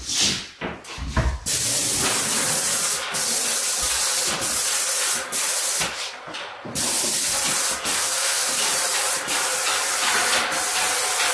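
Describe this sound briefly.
Hose-fed paint spray gun hissing as paint is sprayed in passes, the hiss cutting in and out sharply as the trigger is pulled and released.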